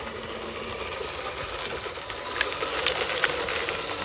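Radio-controlled truck's electric drive motor and gearbox whirring steadily as it drives on sandy dirt, with a few sharp clicks in the middle.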